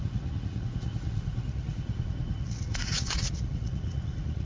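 Fingers crumbling and rubbing a clod of dirt close to the microphone: a short gritty crackle about three seconds in, with one sharp click, over a steady low rumble.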